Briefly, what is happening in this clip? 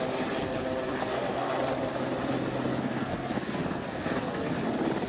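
Westland Sea King search-and-rescue helicopter running loud as it lifts off and flies low, with rotor and turbine noise.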